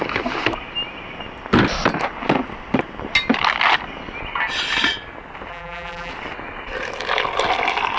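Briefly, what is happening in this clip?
A quick run of sharp clicks and knocks, the loudest sounds here.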